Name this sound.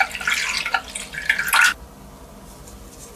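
scrubbing brush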